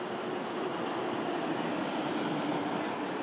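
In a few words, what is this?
vehicle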